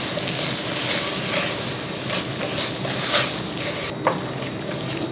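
Silicone spatula stirring shredded dried squid through bubbling gochujang sauce in a pan: a steady sizzle over low heat with repeated soft scraping strokes. There are two sharper knocks, about three and four seconds in, after which the sizzle thins out.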